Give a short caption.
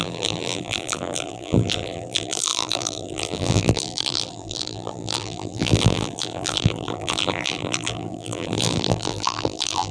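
Two people chewing and crunching fried fish, with frequent irregular sharp clicks and crunches as fingers pick the fish off the bones on a steel platter, over a steady low hum.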